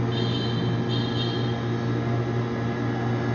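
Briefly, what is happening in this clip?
TCL window-type air conditioner running with a steady hum from its fan motor and compressor, the compressor running again now that its thermostat sensor has been cleaned and adjusted.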